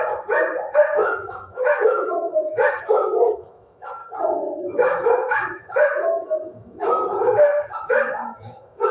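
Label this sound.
dog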